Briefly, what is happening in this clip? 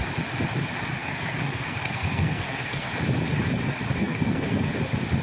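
Fountain jets splashing into their basins: a steady rush of falling water whose character shifts abruptly several times.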